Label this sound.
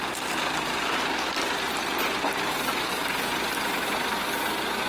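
vehicle engine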